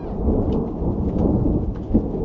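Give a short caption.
Thunder rolling as a continuous deep rumble, with light rain ticking now and then.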